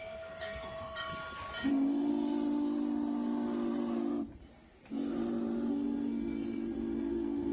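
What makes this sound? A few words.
steam whistle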